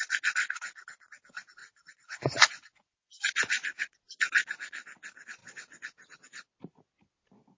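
Rapid scratchy noise through a video-call audio feed, coming in three spells, with one sharp knock about two and a half seconds in.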